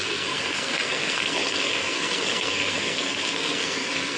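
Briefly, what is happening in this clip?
Tomato and spice masala sizzling and bubbling in a metal cooking pot.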